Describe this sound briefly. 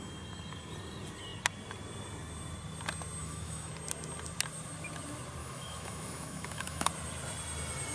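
Electric motors and propellers of a FlightLine P-38L Lightning RC warbird whining faintly at a distance.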